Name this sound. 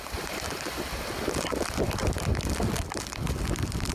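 wind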